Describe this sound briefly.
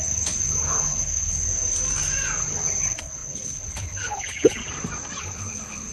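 Insects chirring in a steady, unbroken high-pitched trill, with a few faint sharp clicks as the hard, scaly skin of a snake fruit is peeled by hand.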